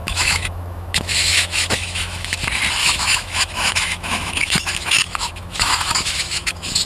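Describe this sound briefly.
Handling noise on the camera.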